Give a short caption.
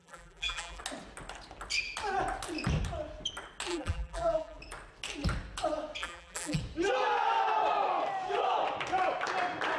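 Table tennis rallies: the celluloid-type ball clicking sharply off the players' bats and bouncing on the table in quick back-and-forth strings, several rallies in a row with short pauses between points.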